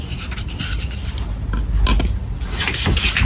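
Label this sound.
handling noise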